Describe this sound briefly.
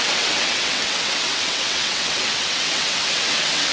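Tall waterfall pouring in several streams into a pool: a steady rushing hiss of falling water.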